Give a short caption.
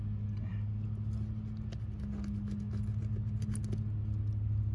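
A knife scraping and clicking as it cuts a gag grouper's cheek meat free from the head, over a steady low hum.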